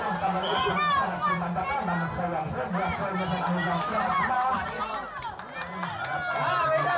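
Crowd of spectators chattering and calling out, many voices overlapping, over a steady low hum.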